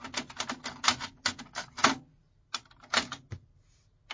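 A run of irregular mechanical clicks and clacks from the Technics SA-EH50 system's cassette deck as its door and transport keys are worked to start a playback test on the freshly re-belted deck.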